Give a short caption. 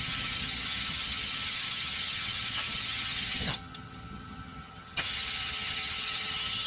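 Compressed air hissing steadily from a plasma cutter torch (YESWELDER CUT-65DS) as it is fired at sheet steel, with sharp clicks now and then.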